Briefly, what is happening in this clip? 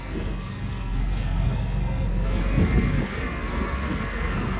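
Heavy diesel earthmoving machinery at work.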